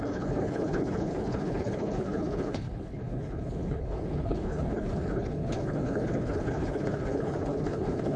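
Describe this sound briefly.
TEM2UM locomotive's six-cylinder PD1M diesel engine running steadily, heard from inside the engine compartment.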